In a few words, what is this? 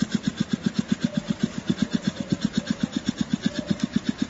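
hedgehog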